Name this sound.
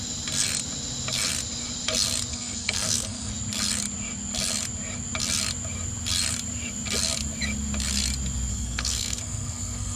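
ratchet wrench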